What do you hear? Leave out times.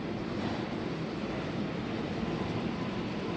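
R188 subway train running alongside the platform: a steady, loud rumble of wheels on rail with thin high squealing tones over it. A motor whine sinks a little in pitch past the two-thirds mark.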